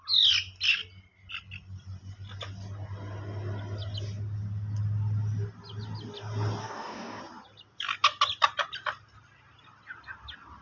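Chickens calling: two loud calls about half a second in, then a quick run of short calls about two-thirds of the way through, with a few softer chirps near the end. A low steady hum swells under the calls and stops about two-thirds through.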